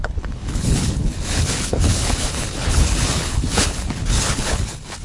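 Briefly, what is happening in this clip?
Rustling of a plastic bag and cloth, with bumps of handling, as a fish is laid into a plastic fishing box.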